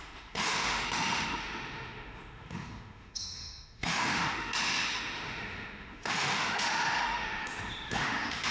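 Frontenis rally: rackets striking the rubber ball and the ball smacking against the front wall. Sharp hits come mostly in pairs about half a second apart, three times, then once more near the end, with a few softer knocks between. Each hit rings on in the long echo of the covered court.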